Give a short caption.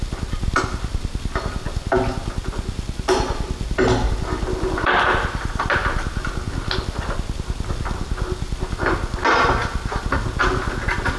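Scattered metallic clicks and knocks of a solid steel flying bracket being handled and fitted against a loudspeaker cabinet.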